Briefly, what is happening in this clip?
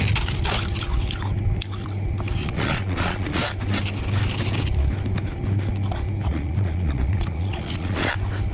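Soft freezer frost being scraped and crunched between the teeth: a dense run of short crackly crunches and scrapes.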